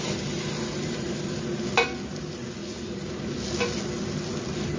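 Oil sizzling under slices of pan-fried silken tofu in a steel pan as a silicone spatula scrapes along the pan and lifts them out. A sharp tap comes about two seconds in and a lighter one near four seconds.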